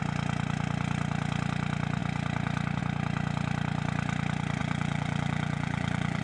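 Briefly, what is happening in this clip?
Cummins 24-valve 5.9-litre turbo-diesel inline-six in a 2002 Dodge Ram 2500 idling steadily after a cold start, in its three-cylinder high idle, the cold-weather warm-up mode.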